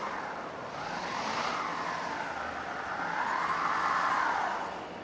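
A Ford Crown Victoria taxi's rear wheels spinning in deep snow as the car tries for grip: a whine that rises and falls about three times with the revs, loudest near the end.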